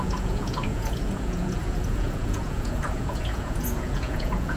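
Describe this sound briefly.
Irregular dripping and small ticks, scattered and uneven, over a low steady rumble.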